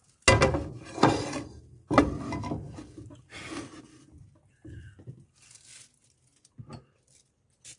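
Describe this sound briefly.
A knife and crusty toasted bread scraping and rubbing in a nonstick frying pan.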